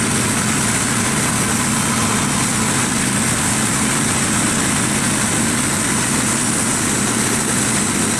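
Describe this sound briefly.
Portable bandsaw mill's gas engine running steadily under load as the band blade cuts through a white ash log, with a steady high hiss over the engine.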